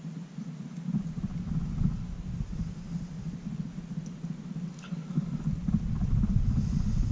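Low, uneven rumbling and bumping handling noise as a bobbin of thread is wrapped around a fly held in a vise, growing heavier about a second in, with a faint tick now and then.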